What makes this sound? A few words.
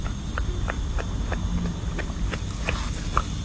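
dog eating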